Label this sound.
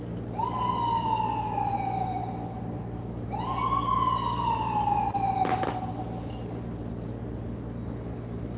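siren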